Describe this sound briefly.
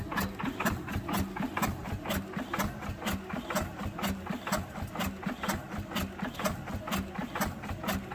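1927 Atlas Bucyrus four-cylinder stationary engine running steadily, with a fast, even knocking beat.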